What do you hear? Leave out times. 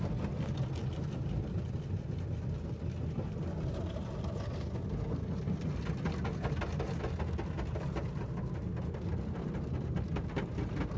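Automatic car wash heard from inside the car cabin: a steady low rumble with water spray hitting the body and windows.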